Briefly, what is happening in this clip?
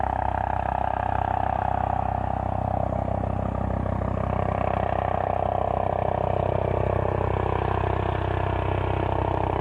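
Eurocopter EC155 (Airbus H155) twin-turbine helicopter approaching and coming overhead.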